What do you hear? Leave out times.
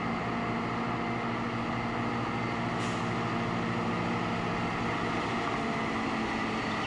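Caterpillar 777D haul truck's V8 diesel engine idling.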